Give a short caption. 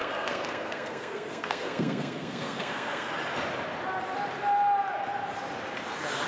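Ice hockey play: skates scraping on the ice, sharp knocks of sticks, puck and boards, and short shouts from players, all carrying in a large, mostly empty rink.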